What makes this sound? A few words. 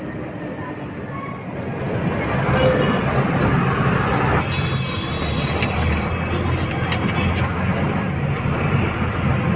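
bus engine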